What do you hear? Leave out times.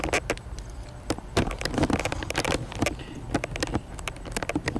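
Handling noise from a handheld camera's microphone being moved about.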